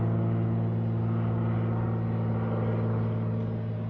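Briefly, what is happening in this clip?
Light propeller airplane passing low overhead: a steady engine-and-propeller drone with a strong low hum.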